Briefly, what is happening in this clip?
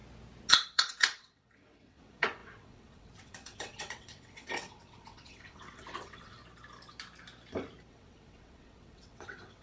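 Drinks being poured in a kitchen.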